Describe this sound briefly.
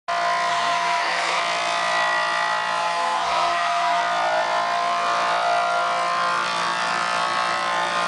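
American 24-inch wood planer running steadily, its 240-volt three-phase motor and cutterhead giving a loud, even machine hum with several held tones.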